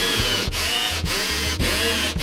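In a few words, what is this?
cordless drill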